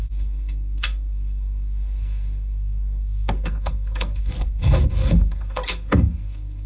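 A metal box rim lock on a wooden door being worked by hand: a single click about half a second in, then a run of clicks, scrapes and knocks as the latch knob is turned and the door is pulled open.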